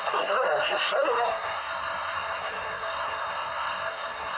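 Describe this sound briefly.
Speech coming over a CB radio: voices talking in narrow, band-limited sound over a steady radio hiss.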